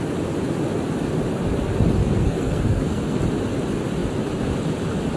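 Steady outdoor rushing noise with a low rumble, fluctuating a little but with no distinct events.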